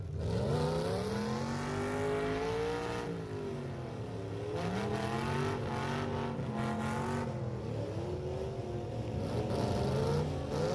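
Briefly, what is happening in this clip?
Engines of full-size demolition-derby pickup trucks revving hard and dropping back again and again.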